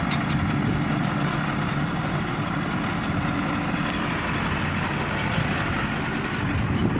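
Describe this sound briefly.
Engine of heavy machinery running steadily at an even speed.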